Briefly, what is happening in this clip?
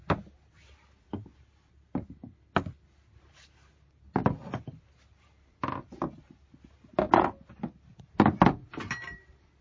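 Irregular wooden knocks, taps and rubbing, like things being handled and shifted on a wooden workbench.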